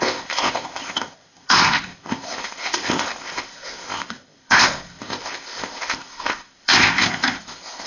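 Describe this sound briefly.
Sticks of chalk being pulled from a cardboard box and set down on a ceramic plate: cardboard rustling.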